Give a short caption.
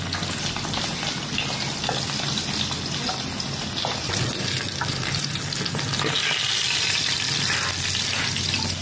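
Tilapia frying crisp in hot oil in a pan: a steady sizzle, with a few short scrapes and knocks as the fish are turned with chopsticks.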